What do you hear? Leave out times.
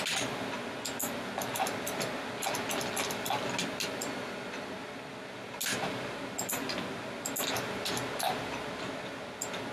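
Irregular, faint clicks of a computer mouse and keyboard, some single and some in quick clusters.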